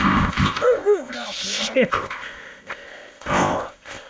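A man's wordless groans of effort and hard breathing on the bike: a few short rising-and-falling groans in the first half, the loudest about two seconds in, then a heavy breath out near the end.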